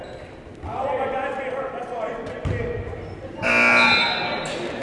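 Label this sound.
buzzer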